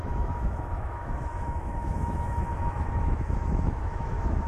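Jet airliner taking off across the airfield: a steady low rumble with a thin steady whine that fades near the end, mixed with heavy wind buffeting on the microphone.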